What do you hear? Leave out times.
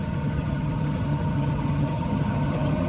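Case IH Puma 200 CVX tractor's 6.7-litre six-cylinder diesel engine running steadily.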